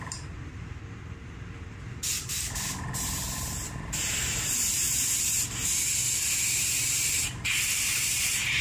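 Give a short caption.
Airbrush spraying white cocoa butter, fed by a compressor set at 50 psi.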